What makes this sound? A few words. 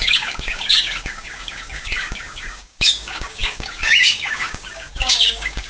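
cockatiel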